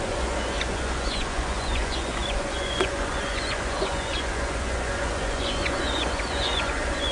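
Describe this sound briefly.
Red-footed falcon chicks giving short, high-pitched begging calls in quick clusters while being fed, over a steady low rumble.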